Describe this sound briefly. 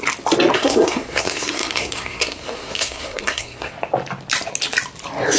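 Crunching and chewing of crispy fried chicken: the crisp batter crackles irregularly with each bite, with chewing in between.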